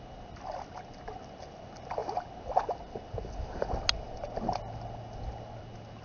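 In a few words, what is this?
fish splashing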